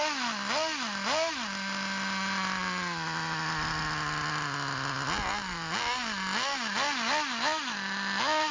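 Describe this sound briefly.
Traxxas TRX 2.5R nitro two-stroke engine in a Revo RC truck running, blipped with the throttle over and over.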